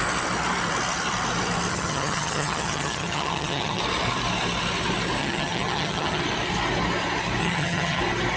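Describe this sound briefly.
An engine running steadily, with a continuous low hum.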